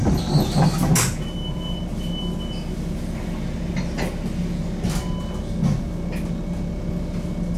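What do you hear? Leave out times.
Electric BN GTL8 tram's steady hum.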